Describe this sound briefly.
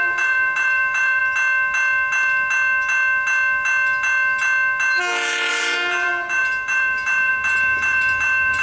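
South Shore Line electric multiple-unit train sounding its horn in four blasts, the third short, the last long and dropping in pitch as the cab passes. A grade-crossing bell rings steadily. After the horn, the cars roll past with steady wheel-on-rail noise.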